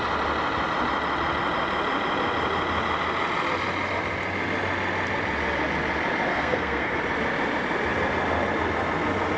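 Scale RC heavy-haulage truck driving slowly with a trailer in tow: a steady truck-engine sound with a faint whine that rises slowly in pitch.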